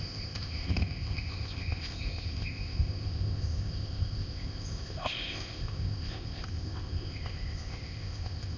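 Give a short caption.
Insects droning steadily in one high-pitched tone over a low background rumble, with a few soft clicks and rustles.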